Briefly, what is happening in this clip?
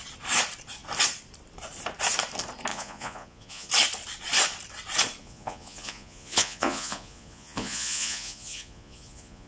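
Folding blade of an all-metal money-clip knife slicing through a sheet of paper.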